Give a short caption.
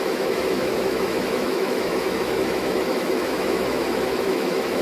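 A steady, unchanging mechanical whir with a hum in the lower middle range, like a fan running.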